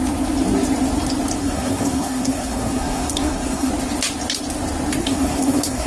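Sliced garlic and shallot frying in hot oil in a pot, a gentle sizzle with scattered small pops and crackles, over a steady low hum.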